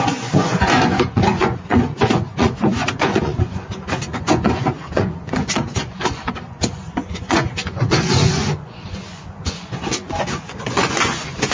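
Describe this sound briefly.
Close-up handling sounds: plastic wrapping and packets crinkling and rustling, with clicks, clatters and scrapes as a wire rack and small household items are moved and set into a cabinet drawer.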